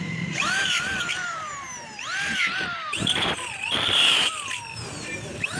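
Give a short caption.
Handheld electric drill boring holes in aluminium door-frame profile: the motor whine rises and falls several times as the trigger is squeezed and eased, with short harsh grinding bursts as the twist bit cuts through the thin aluminium wall.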